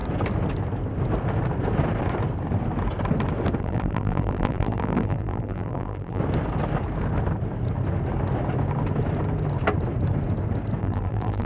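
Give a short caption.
2006 Holden Barina's four-cylinder engine revving up and down as it is driven hard through a khanacross course, heard from inside the cabin. Loose dirt and stones rumble and rattle under the car throughout.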